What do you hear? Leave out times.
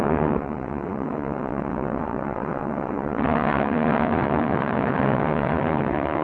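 Propeller airplane engines droning steadily.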